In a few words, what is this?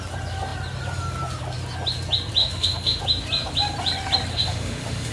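rooster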